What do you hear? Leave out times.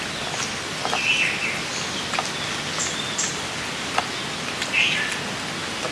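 Kittens licking and chewing raw fish off a plastic tray: faint scattered wet clicks over a steady background hiss.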